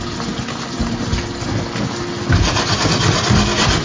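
Wooden spatula stirring and scraping sliced vegetables and ham in a frying pan: a run of soft, irregular scrapes and knocks, with one sharp knock about three and a half seconds in.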